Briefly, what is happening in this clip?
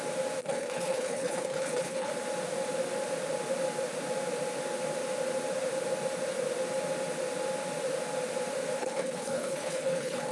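Onefinity CNC machine humming with a steady, unchanging whine as it runs its slow touch-probe zeroing routine.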